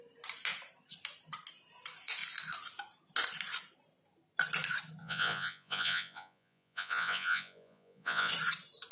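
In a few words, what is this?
spoon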